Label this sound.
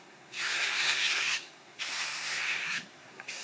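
spray nozzle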